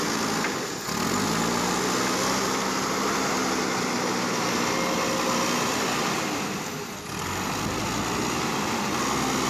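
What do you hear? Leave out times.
JCB 3DX backhoe loader's four-cylinder diesel engine running under load as the front bucket works soil, its pitch rising and falling with the throttle.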